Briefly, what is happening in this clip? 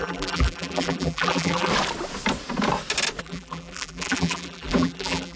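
A hooked fish thrashing at the surface beside a boat as it is played in on rod and line, making irregular splashes and sloshing water with short knocks.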